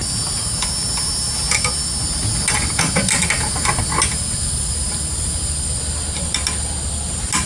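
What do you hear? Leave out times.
Scattered clicks and taps of electrical conductors being worked into a metal generator inlet box, in small clusters, over a steady high-pitched chorus of insects.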